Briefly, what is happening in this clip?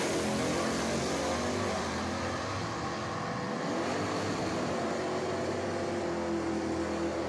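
Pontiac Firebird drag car's engine idling loudly at the starting line, with a few brief throttle blips.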